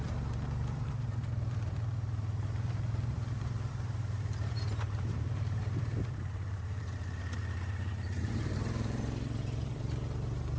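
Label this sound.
UTV engine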